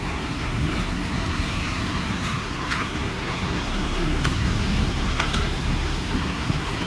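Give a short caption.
HMC350 self-loading concrete mixer running: a steady engine and machine noise with scattered sharp clicks and knocks.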